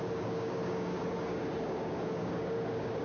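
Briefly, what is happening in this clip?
Steady machinery and ventilation noise below decks in a cable-laying ship's steel interior, with a constant droning hum tone.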